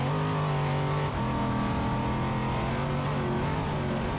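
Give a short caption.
A 1000-plus-horsepower off-road Trophy Truck's engine at racing speed, heard from inside the cockpit. Its pitch rises and falls again and again as the truck accelerates and lifts off, over a constant rush of wind and running noise.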